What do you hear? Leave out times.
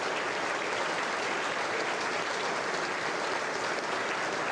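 Concert audience applauding steadily, welcoming the soloists onto the stage.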